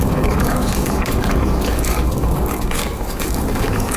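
Close-up eating: biting into and chewing a breaded fried chicken wing, with scattered short crunchy clicks.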